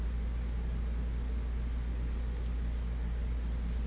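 Steady low mechanical hum with an even rushing noise over it, from a running machine such as the room's air conditioning, and a brief click at the very start.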